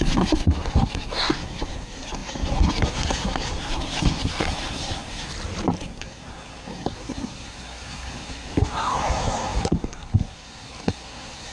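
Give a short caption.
Rain falling steadily on pond water, with scattered sharp knocks and clicks from a baitcasting rod and reel being handled close by, and water splashing as a small fish is lifted out.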